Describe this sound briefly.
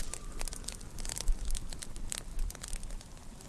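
Wood campfire crackling.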